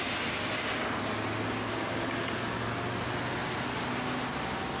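Hyundai Veloster's power-folding side mirror motor running for about four seconds, a low steady hum starting about a second in, over a steady hiss of background noise.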